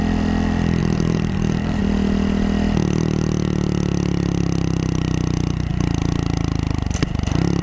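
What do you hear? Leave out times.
Honda Monkey 125's single-cylinder four-stroke engine pulling through the gears on the move: the pitch climbs under throttle and drops back at each upshift, several times.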